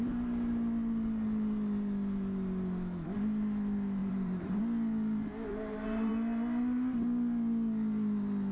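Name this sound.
motorcycle engine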